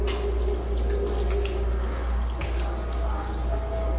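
Water running from a touchless sensor faucet into a restroom sink, over a steady low hum.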